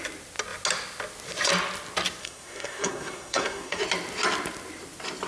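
Light, irregular clicks and taps of the frame rods of a collapsible LED panel frame being slotted into the frame's end and center pieces.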